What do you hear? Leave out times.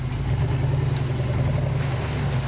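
Off-road challenge truck's engine revving up and down under load as it drives through mud, its pitch rising and falling over and over.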